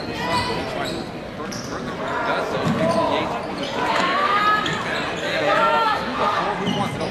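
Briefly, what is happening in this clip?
A basketball being dribbled on a hardwood gym floor.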